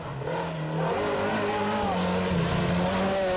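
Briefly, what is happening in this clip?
Renault Clio rally cars driven flat out on a tarmac stage, loud.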